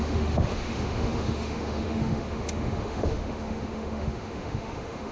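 Steady rush of a flowing creek with wind on the microphone, broken by a few sharp clicks.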